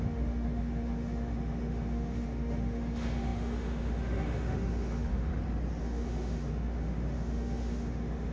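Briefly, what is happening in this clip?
Electric train's inverter and traction-motor whine, heard from inside a passenger car.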